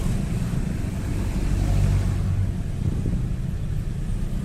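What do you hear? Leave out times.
Road traffic heard from a moving motorcycle among other motorbikes: a steady low engine and road rumble with wind buffeting on the microphone.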